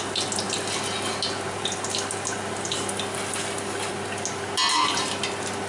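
Castagnole deep-frying in pork lard in a steel pot: a steady sizzle with scattered small crackles. About four and a half seconds in, a short clatter as the skimmer lifts a batch of fritters from the pot and tips it into a paper-lined bowl.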